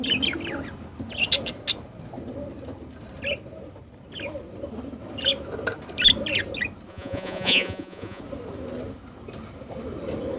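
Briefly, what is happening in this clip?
A group of budgerigars chattering and warbling courtship calls.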